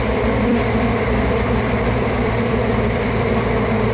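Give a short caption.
A colony of honeybees crowded on the comb, buzzing in a steady, dense hum.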